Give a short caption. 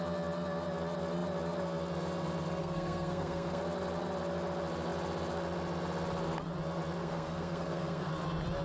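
Tricopter's three electric motors and propellers whining steadily through the onboard camera's microphone, their pitches wavering slightly as the throttle shifts.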